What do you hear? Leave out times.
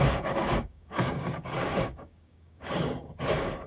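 A cat toy's strap dragged and rubbed against a cardboard box as a cat paws at it: about eight short, scratchy scraping spells with brief pauses between.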